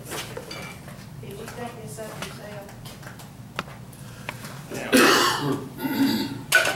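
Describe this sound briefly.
Metal hand tools clinking and clattering as they are picked up, handled and set down, in two clusters.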